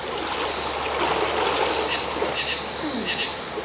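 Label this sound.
insects, splashing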